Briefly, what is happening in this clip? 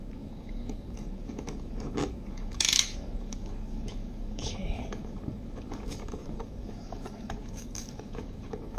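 Plastic shrink-wrap on a cardboard toy box being slit with a box cutter and peeled off. A few scattered clicks come first.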